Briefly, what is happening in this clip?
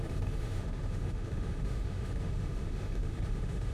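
Empty coke hopper cars rolling past with a steady low rumble, while the train's multi-chime locomotive horn sounds down the line.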